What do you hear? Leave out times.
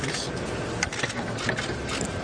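Indistinct men's voices over the steady background chatter of a crowded hall, with a few scattered clicks.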